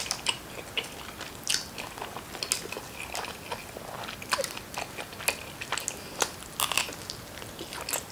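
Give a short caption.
Close-miked biting and chewing of a slice of Chicago deep-dish pizza, the crisp crust crunching and crackling with each bite.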